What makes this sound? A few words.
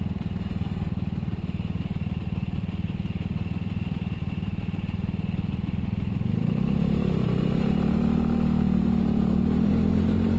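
scooter engine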